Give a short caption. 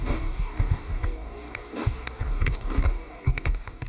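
GasGas dirt bike engine revving up and down again and again while riding a rough trail. Wind and bumps knock at the microphone.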